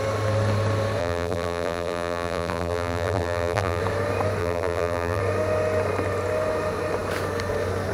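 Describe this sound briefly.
Segway personal transporter's electric drive whining steadily as it rides along, the pitch wavering slightly with speed, over a low hum, with a few faint clicks.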